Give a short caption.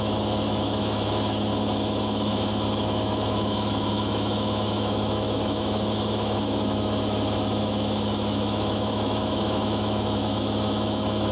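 Steady drone of a 1993 Velocity S-FG's 180 hp piston engine and pusher propeller in flight, heard inside the cabin, holding one even pitch throughout.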